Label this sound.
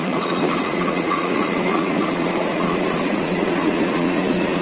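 train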